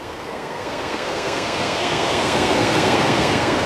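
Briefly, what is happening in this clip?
A wave on a shingle beach.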